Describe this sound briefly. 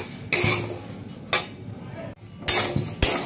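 Flat spatula stirring and scraping flattened rice (chire) around a pan as it roasts.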